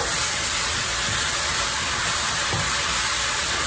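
Shredded beef, tomato and sambal sizzling steadily in an oiled stainless steel wok while a wooden spatula stirs it, with a couple of faint knocks of the spatula against the pan.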